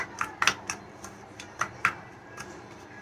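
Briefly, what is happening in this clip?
Steel spoon clinking and scraping against a small ceramic bowl while stirring a thick, dryish masala of gram flour, spices and mustard oil.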